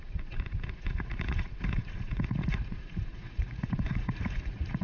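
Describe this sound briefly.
Trek Fuel EX full-suspension mountain bike riding fast over a dirt trail: a steady rough rumble of tyres and wind buffeting the camera microphone.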